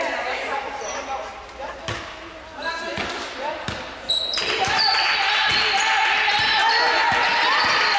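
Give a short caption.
Basketball game sounds in a gym: a ball bouncing, short sneaker squeaks and the shouting voices of players and spectators.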